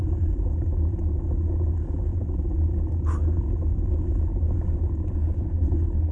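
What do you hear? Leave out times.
Steady low rumble of a mountain bike being ridden over a dirt track, heard through an action camera riding along with it: wind and trail vibration on the microphone.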